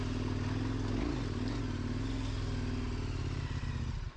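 KTM 1090 Adventure's V-twin engine running at steady revs under way, with wind and riding noise over it. The revs dip and pick up briefly about a second in, and the sound cuts off suddenly near the end.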